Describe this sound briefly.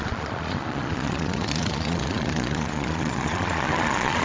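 Road traffic passing on the boulevard beside the bike path: car engines and tyres swelling and fading as vehicles go by, with a low rumble of wind on the bike-mounted action camera's microphone.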